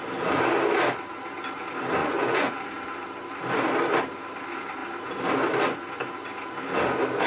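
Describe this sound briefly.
Two short knocks.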